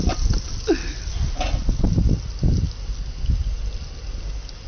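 Sucuk frying in a pan with a steady sizzle, under irregular low thumps and rumbles that die down after about three seconds.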